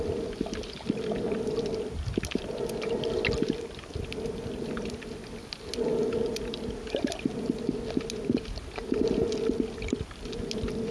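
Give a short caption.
Muffled underwater sound picked up by a waterproof camera held below the surface while snorkeling.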